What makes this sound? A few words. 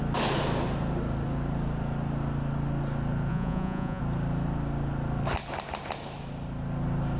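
airsoft gun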